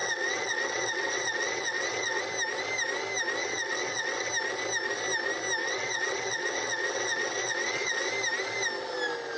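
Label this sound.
electric motor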